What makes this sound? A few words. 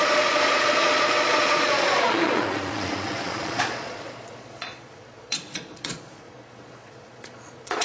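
lathe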